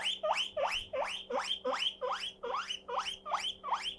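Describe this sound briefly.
Guinea pig wheeking.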